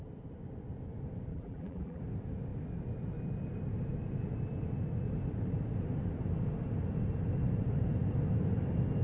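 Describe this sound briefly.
Airliner cabin noise in flight.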